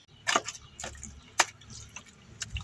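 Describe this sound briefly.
Hands scooping and mixing a heap of wet mud.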